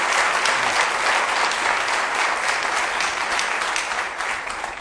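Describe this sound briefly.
Studio audience applauding steadily.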